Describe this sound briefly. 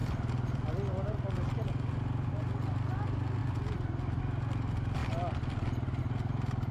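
A vehicle engine running steadily, a continuous low drone as from inside or on a moving vehicle, with faint voices over it.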